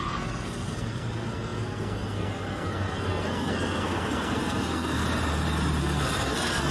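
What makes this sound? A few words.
car engine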